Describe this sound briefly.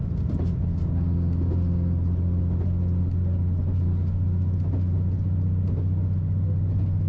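Diesel railcar engine droning steadily, heard from inside the passenger cabin of a KiHa 283 series express, with scattered clicks and knocks from the carriage rattling as it sways.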